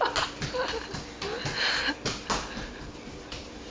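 A toddler's small running footsteps on a hardwood floor: quick, uneven slaps and knocks that fade after about two and a half seconds, with a brief squeal from the child at the start.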